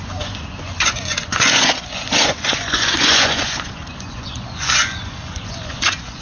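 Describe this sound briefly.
Steel pointed shovel driven into damp, hard-packed rocky soil and levered out, its blade chopping, scraping and grating against stones.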